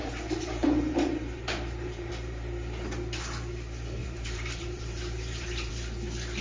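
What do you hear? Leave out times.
Tap water running into a bathroom washbasin as it is washed by hand.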